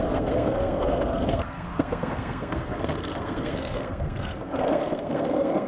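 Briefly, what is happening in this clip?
Outdoor street noise.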